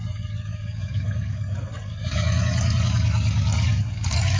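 1980 Ford F-150's 351M V8 engine running as the truck drives past, its sound getting clearly louder about two seconds in as it pulls away, then swelling again briefly near the end.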